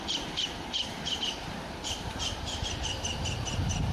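A bird calling in a string of short repeated notes, spaced out at first and coming quicker after about two seconds. Under it, the low rumble of an approaching train grows toward the end.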